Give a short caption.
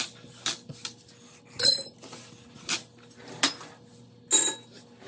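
Loose coins clinking as they are gathered off a countertop and dropped into coin jars: a series of irregular clinks.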